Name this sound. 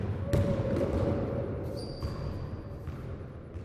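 basketball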